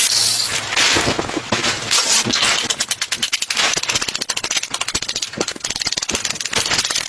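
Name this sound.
welder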